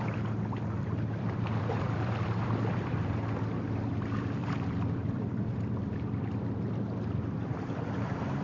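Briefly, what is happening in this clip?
Wind buffeting the microphone over the steady low hum of a tugboat's diesel engine working a barge.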